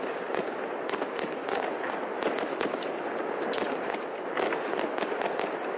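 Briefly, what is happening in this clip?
A fireworks display: a dense, continuous crackle of many small pops.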